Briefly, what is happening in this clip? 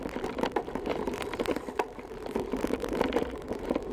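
Mountain bike ridden along a dirt and gravel trail, heard through a handlebar-mounted camera: a steady rumble of the tyres on the ground with constant small rattles and knocks of the bike and mount over bumps.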